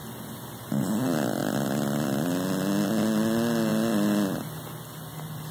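A sleeping domestic cat snoring: one long snore that starts about a second in and lasts nearly four seconds, its pitch wavering at first and then holding steady before it stops.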